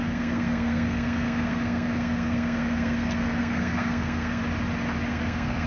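Cat 319D LN excavator's diesel engine running steadily under load, with a constant hum, as the machine works its tracks and boom to climb a steel frame.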